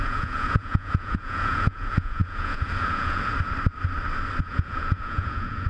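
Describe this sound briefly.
Skiing downhill: wind buffeting the action camera's microphone, with the skis scraping and chattering over groomed snow.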